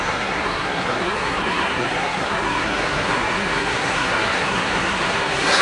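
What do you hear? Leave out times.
Commuter train running along the station platform: a steady rushing rumble with a faint hum. It gets louder.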